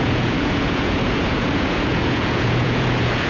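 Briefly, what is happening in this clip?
Very loud wind rushing over a tail-mounted camera on a Pitts S-2B aerobatic biplane, with the drone of its six-cylinder Lycoming engine and propeller coming and going as power and attitude change through the manoeuvres.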